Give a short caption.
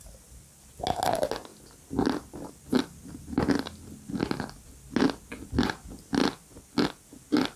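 Close-up chewing of a bite of dry white edible clay.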